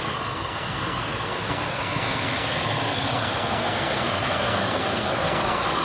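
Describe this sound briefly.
Jet-turbine engine of a pulling tractor running at full power under load.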